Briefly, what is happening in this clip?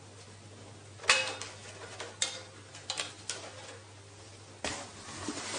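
A stainless steel gooseneck pour-over kettle being handled: scattered sharp metallic clinks and knocks of its lid and body.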